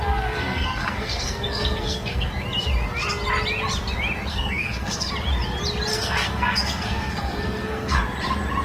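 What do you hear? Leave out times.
Emerald dove cooing.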